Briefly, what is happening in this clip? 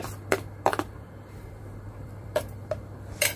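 Kitchen utensil knocking against a bowl several times in short, uneven clicks, as chopped vegetables are tipped into curd, over a steady low hum.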